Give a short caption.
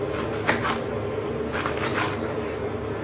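Kitchen knife chopping okra into rounds on a wooden cutting board: four short runs of quick knocks of the blade on the board.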